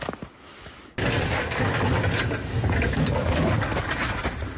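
A few faint clicks, then about a second in a steady rolling noise starts suddenly: a steel mesh Gorilla Cart loaded with plywood sheets being pulled along a snowy trail, with the walker's steps in the snow.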